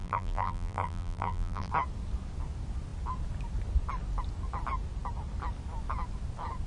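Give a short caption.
Common toads croaking in a breeding pond.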